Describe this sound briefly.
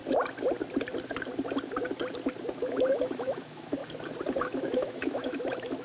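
Gas bubbling up through motor oil in a tall glass cylinder, fed by a hose from a pressurized metal canister: a rapid, continuous gurgle of small bubbles as the oil churns into foam.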